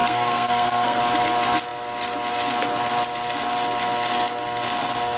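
Electric arc welding: the arc crackling and sizzling steadily over the welder's electrical hum. It goes a little quieter about one and a half seconds in and stops abruptly near the end.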